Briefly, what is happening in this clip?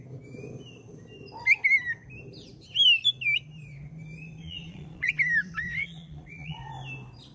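Black-breasted oriental magpie-robin (kacer dada hitam) singing.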